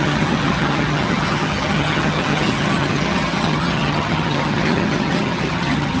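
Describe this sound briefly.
Heavy diesel construction machinery running steadily: a Caterpillar 345C L hydraulic excavator's engine working under load as it digs, with a few sharp metallic clanks.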